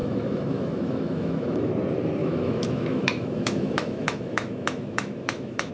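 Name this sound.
hammer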